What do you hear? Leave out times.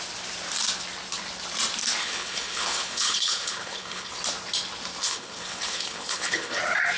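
French bulldog puppies eating together from a metal feeding bowl.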